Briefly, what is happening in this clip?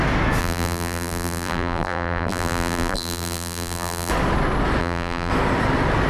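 Pneumatic machinery on a bag-palletizing line: a steady machine hum with compressed air hissing out in short bursts several times, as valves vent the air cylinders.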